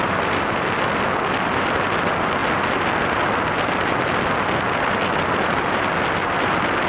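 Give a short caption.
Motorcycle at a steady cruising speed: a constant rush of wind over the microphone, mixed with engine and road noise, with no change in speed.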